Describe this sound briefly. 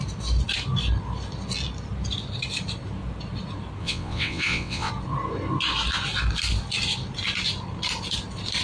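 Rustling and light scraping of paper leaves and rolled-paper tubes being handled and pressed into place, broken by short taps.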